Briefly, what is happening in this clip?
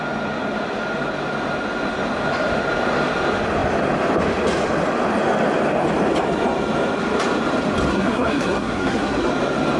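Alstom Citadis trams running past close by on street track: a steady rolling rumble with a thin, steady high whine from the drive.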